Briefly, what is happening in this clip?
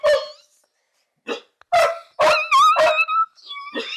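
Small long-haired puppy barking, high-pitched, in quick runs of several barks broken by short pauses.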